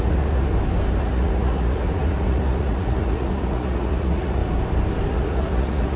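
Steady low rumble of a ferry under way, heard from on board: engine drone with water and wind noise.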